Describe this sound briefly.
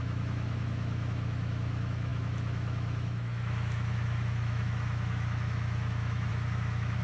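A GAZelle van's ZMZ-405 petrol engine running with a steady low drone.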